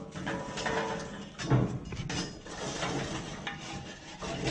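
Lit charcoal tumbling out of a chimney starter into a steel firebox charcoal basket: a continuous clatter of coals on the metal mesh, with metal scraping on metal.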